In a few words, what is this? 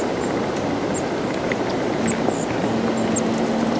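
birds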